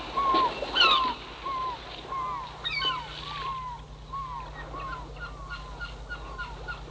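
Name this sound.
seagull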